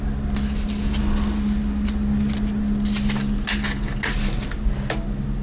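Pages of a small paper instruction booklet being leafed through: soft rustling with two sharper paper flicks near the middle, over a faint steady low hum.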